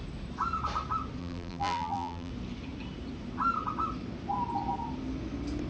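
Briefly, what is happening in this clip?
Zebra dove (Indonesian local perkutut) singing its manggung coo.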